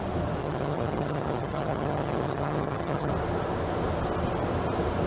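Montreal Metro rubber-tyred train car running at speed, a steady loud rumbling roar heard from inside the car, getting slightly louder towards the end.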